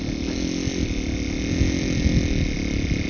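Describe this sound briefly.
Four-stroke gas engine of a large-scale RC Curtiss Jenny biplane running at low throttle as the model taxis on grass, its pitch wavering slightly.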